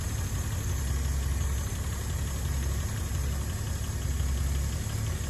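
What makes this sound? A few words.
car engine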